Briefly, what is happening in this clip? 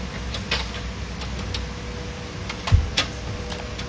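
Irregular clicks, taps and clatter of an HP LaserJet 1010's casing panels and parts being handled and fitted back onto the printer.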